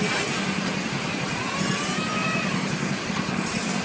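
A steady, low engine hum, with a faint thin whine that rises and falls in the middle.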